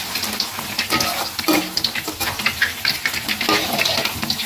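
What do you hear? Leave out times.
Raw beef meatballs frying in hot oil in a wok.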